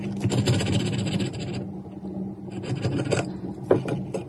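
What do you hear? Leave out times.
A knife sawing through a toasted, crisp tortilla wrap on a ceramic plate: faint scratchy crunching and scraping in several bouts.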